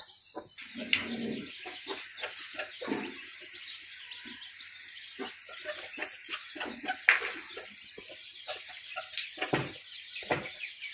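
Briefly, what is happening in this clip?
Chicks peeping as they peck at grain.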